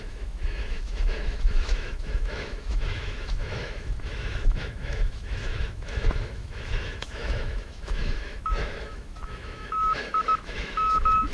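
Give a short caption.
A runner's steady footfalls and panting breath, with the radio direction-finding receiver's tone beeping on and off in short keyed dashes.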